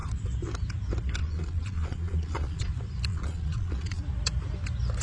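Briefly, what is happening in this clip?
Close-up chewing of fried chicken: wet, open-mouthed smacking and crunching in quick irregular clicks.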